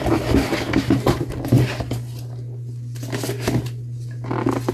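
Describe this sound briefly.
Cardboard gift box being handled and opened.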